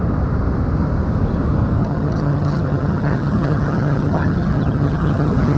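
Heavy surf breaking on a rocky shore: a loud, steady rush of noise.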